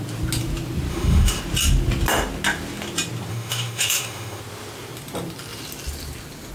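Metal hand-held lemon squeezer clicking and clacking as it is opened, emptied and reloaded with a lemon half over a glass blender jar: a handful of sharp clicks, the loudest a little under two and a half seconds in, and two more a couple of seconds later.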